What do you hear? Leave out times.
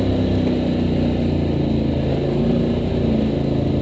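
ATV engine running under a rider on a rough trail, its pitch rising and falling as the throttle is opened and eased.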